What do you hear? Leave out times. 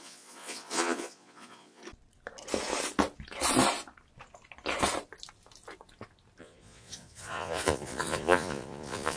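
Close-miked eating of raw crab: wet chewing and slurping as the meat is pulled from the legs into the mouth, with many sharp clicks.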